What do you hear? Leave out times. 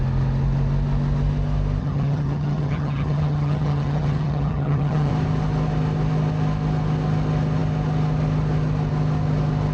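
Racing lawn mower's Briggs & Stratton twin-cylinder engine running steadily while driving.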